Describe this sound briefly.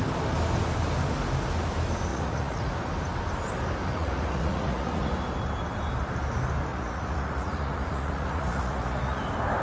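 Steady low rumble of outdoor background noise, with a few faint, short bird chirps high above it.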